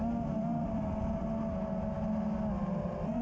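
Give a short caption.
FPV racing quadcopter's brushless motors and propellers whining, heard through its onboard camera with wind rumble on the microphone.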